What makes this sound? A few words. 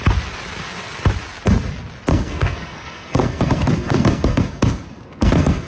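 fireworks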